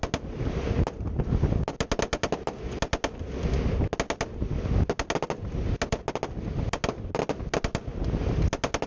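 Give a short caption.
M240 7.62 mm machine gun firing short bursts of a few rounds each, repeated again and again, with wind and water noise from the moving boat between the bursts.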